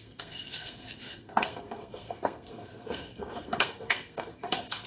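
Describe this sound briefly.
A spoon scraping and clicking against a mixing bowl in irregular strokes as soft butter is mashed and stirred into a dry spice seasoning to make a rub.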